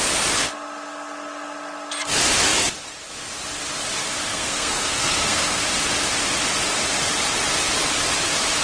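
A handheld laser welder on a DIY CNC gantry cutting steel plate, making a loud steady hiss. The hiss stops about half a second in, leaving a low machine hum. A short burst of hiss follows, then the cut resumes and runs on.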